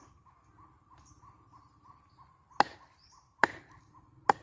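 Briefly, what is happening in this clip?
River water sloshing and splashing as vegetables are rinsed by hand in the shallows.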